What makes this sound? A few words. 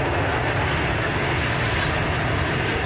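diesel locomotive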